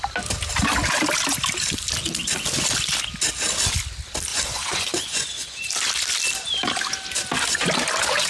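Water poured from a long-handled ladle into planting holes in loose soil, splashing and trickling in several separate pours, with a few sharp knocks as the ladle is dipped into a plastic bucket.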